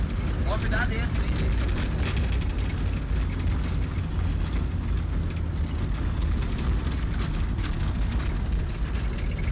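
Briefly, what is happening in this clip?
Rally car running: a loud, steady low rumble of engine and road noise.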